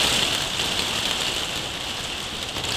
Caen, France - Rain
Normandy rain recorded under a plastic roof with Zoom H6
26 April, 15:33